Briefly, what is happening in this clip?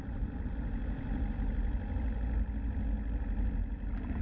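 Suzuki Inazuma GW250's parallel-twin engine running on the move.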